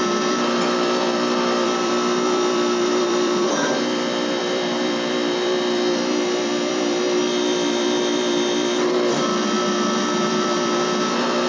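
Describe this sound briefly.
Hydraulic pump and motor of a homemade forging press running steadily with a whine of several steady tones.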